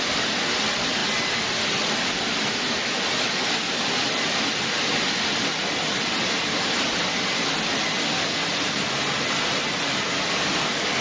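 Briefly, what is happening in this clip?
WashTec rollover car wash dryer, its big blowers running and blasting air over the car in a steady loud rush, with a faint high whine in the first part.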